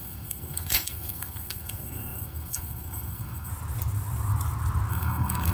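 A Master Lock No. 3 padlock and small metal tools being handled: one sharp metallic click about half a second in, a few lighter ticks, then faint rustling of hands over the last couple of seconds.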